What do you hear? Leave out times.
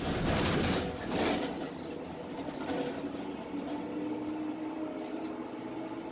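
Cabin noise of a 2018 Arboc Spirit of Freedom shuttle bus on the move: its GM Vortec 6.0L V8 engine running under steady road noise.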